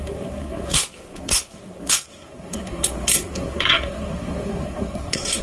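Hand hammer striking the top die of a guillotine fuller on a hot square bar of tool steel: three loud sharp blows about half a second apart, then a few lighter taps, with a steady low hum underneath. The blows fuller a groove that marks the jaw and pivot end off from the handles.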